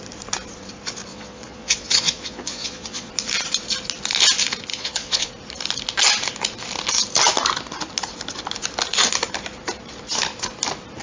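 Foil wrapper of an Upper Deck hockey card pack crinkling and tearing as it is opened by hand, in irregular crackles, the loudest about six seconds in.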